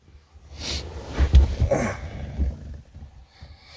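Low road rumble inside a moving vehicle's cabin, with a few short breathy puffs from a person, the loudest about two seconds in.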